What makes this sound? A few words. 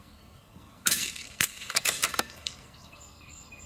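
rifle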